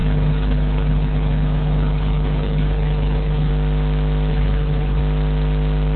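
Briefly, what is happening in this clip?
Steady electrical mains hum: a low buzz with a stack of overtones that never changes, likely interference picked up on the webcam's audio line.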